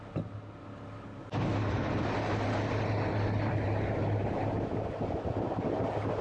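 Boat motor running steadily while trolling: a low hum that is faint at first, then much louder about one and a half seconds in, with a rush of wind and water over it. There is a single click about half a second in.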